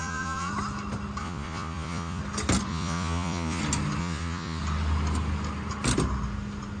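Low, steady road-traffic rumble that swells in the middle as a vehicle passes, with two sharp knocks of kitchen utensils on the stall counter about three and a half seconds apart.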